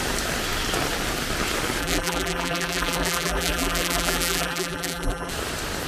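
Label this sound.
rain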